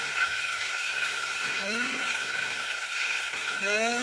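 Cooking oil crackling in a steel pot on a gas burner, steadily, because of the little water mixed into the oil.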